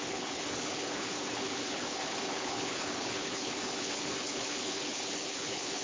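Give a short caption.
PET bottle washing line machinery running.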